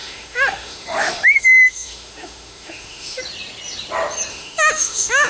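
Dog yelping in short, high calls that fall in pitch, several near the start and another run near the end. A brief high whistle rises and then holds about a second in.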